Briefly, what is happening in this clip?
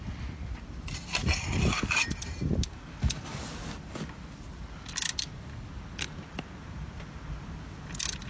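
A ratchet with a 13 mm socket clinking and knocking against the oil drain plug and oil pan.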